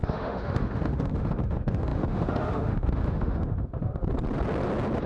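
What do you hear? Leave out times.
Airflow buffeting the camera microphone in flight under a tandem paraglider.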